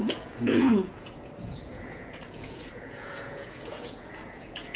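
Close, wet eating sounds of people eating rice and curry with their hands: small clicks of chewing and lip smacks over a soft squelch of rice being mixed between fingers. A brief voice sounds a little under a second in.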